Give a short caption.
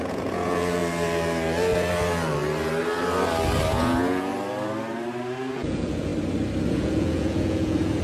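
Ducati MotoGP race bike's V4 engine revving hard on track.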